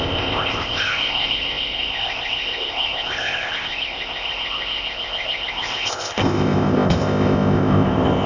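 Street-clash noise: a steady, high-pitched alarm tone sounds over a rumble of crowd and street noise, then stops about six seconds in. Sharp bangs follow, the loudest just after the tone stops and another about a second later.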